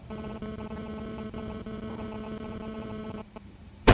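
A steady electrical buzz: several even tones held over a low hum, coming in about a third of a second in and cutting off near the end.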